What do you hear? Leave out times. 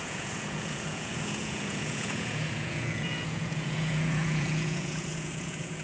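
Street traffic on a wet road.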